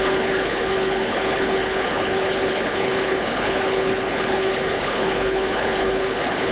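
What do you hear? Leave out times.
CP series 2240 electric multiple unit arriving and braking to a stop at a platform.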